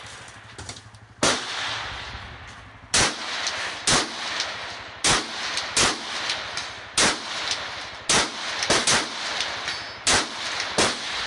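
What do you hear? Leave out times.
Rifle shots fired at an irregular pace, some single and some in quick pairs, about sixteen in all. Each shot trails off in a long echo.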